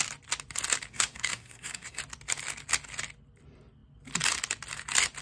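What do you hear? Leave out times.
Moyu WRM V10 magnetic 3x3 speed cube being turned fast by hand, its layers clicking and clacking in flurries of turns with short pauses between them. The cube is new, at its factory setup and not yet lubricated, and the cuber finds it fast and maybe a little loose.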